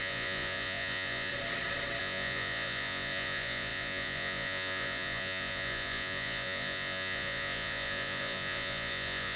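Kohler toilet tank refilling after a flush: the fill valve and refill tube run water into the tank with a steady hiss and faint thin whistling tones.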